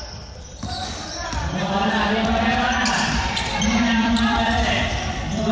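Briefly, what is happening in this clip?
Live basketball play on a hardwood gym floor: the ball bouncing, with short knocks throughout and players shouting and calling out, all echoing in a large hall.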